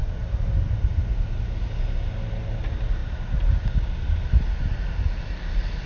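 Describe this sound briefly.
Steady wind rumble on the microphone.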